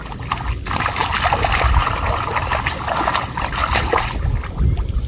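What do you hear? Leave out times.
Shallow muddy water sloshing and splashing irregularly as hands grope through it and legs wade, feeling for fish in a drained rice paddy. There are a few quieter pauses.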